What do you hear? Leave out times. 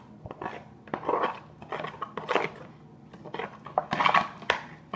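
Metal spoon stirring a thick mix of glue, shaving cream and laundry detergent in a plastic bowl, scraping and clacking against its sides in uneven strokes.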